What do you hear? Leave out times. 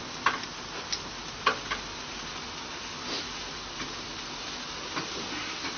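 Mutton pieces sizzling on a hot charcoal grill, with a few sharp clicks of metal tongs against the grate as the meat is turned.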